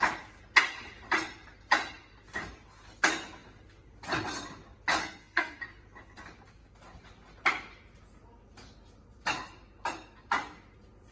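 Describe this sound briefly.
Wing Chun wooden dummy (muk yan jong) being worked: sharp, irregular wooden knocks as forearms and hands strike its arms. The knocks come singly and in quick runs of two or three, with short pauses between.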